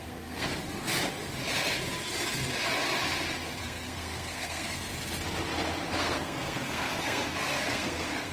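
Truck-mounted hot-water extraction wand (a Zipper carpet wand) sucking air and water out of carpet: a steady rushing hiss over a low hum. It swells several times as the wand is pushed and pulled across the carpet.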